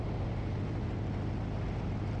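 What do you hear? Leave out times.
Biplane's piston engine and propeller running steadily in flight, heard with the rush of wind over the wing-mounted microphone.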